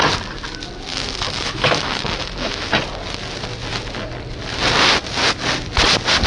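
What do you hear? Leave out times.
Handling noise: rustling with scattered clicks and knocks.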